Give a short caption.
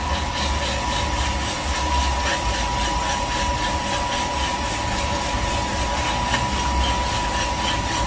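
Kaleido M10 Sniper Pro electric coffee roaster running mid-roast: the beans tumble in the turning drum with a steady rasping rattle over the fan and a thin steady whine. The beans are at the browning stage, before first crack, so no cracks are heard yet.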